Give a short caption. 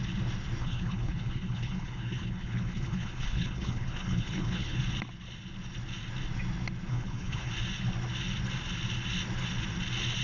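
Vehicle engine droning steadily with tyre and road noise from driving on a gravel dirt road, with a few short clicks and knocks from the rough surface.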